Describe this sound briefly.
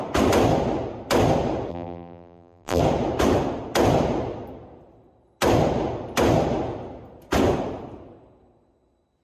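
An FN 15 Tactical II, an AR-15-pattern rifle, fired semi-automatically: about twenty single shots in strings of three or four with short pauses between.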